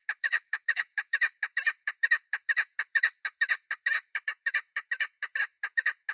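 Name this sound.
chukar partridge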